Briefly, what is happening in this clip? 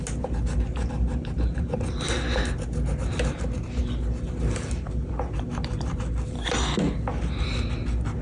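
Wax crayon scribbling on paper: a quick, steady run of soft scratchy strokes as an area is coloured in. A few sharper knocks stand out.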